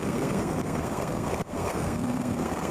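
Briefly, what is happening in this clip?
In-car sound of a Locost club racing car's engine under hard load, with wind rush in the open cockpit.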